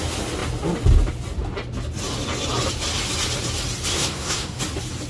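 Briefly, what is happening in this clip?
Styrofoam packing blocks and paper packing being handled with faint rubbing and rustling.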